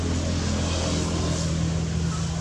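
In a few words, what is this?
vehicle engine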